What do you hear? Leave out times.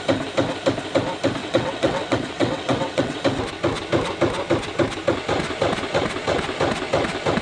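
Air-cooled Kohler diesel engine running at a steady idle on a quick test run, with a rapid, even chugging beat.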